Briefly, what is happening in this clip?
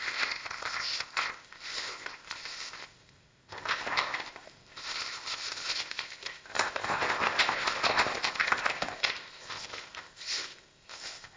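Cheetos being crushed in gloved hands and pressed against the steel pan of an ice cream roll machine.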